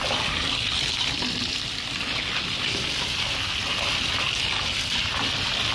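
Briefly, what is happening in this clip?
A jet of water from a hose spraying onto a pile of wet sand and a plastic sheet: a steady splashing hiss.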